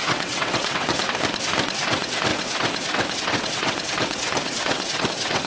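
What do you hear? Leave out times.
Folder-gluer carton machine running at production speed: a loud, rapid, even clatter of repeated knocks from the machine as carton blanks are fed and folded.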